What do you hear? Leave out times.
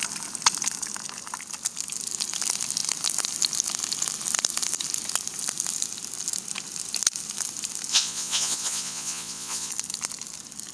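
Eggs frying in oil in a pan on a gas camping stove: a steady sizzle with constant crackling and popping spits.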